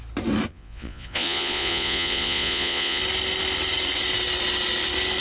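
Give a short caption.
Cordless 18 V Black & Decker drill running steadily with a cleaning attachment against a cast-iron valve handwheel, scrubbing off rust.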